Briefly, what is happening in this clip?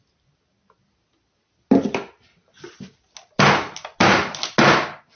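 Soap loaf mould full of fresh soap knocked down against the work surface.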